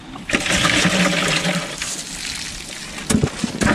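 Water pouring and trickling out of a bait trap as it is lifted from the water. Near the end come several sharp knocks and rattles as the trap is handled.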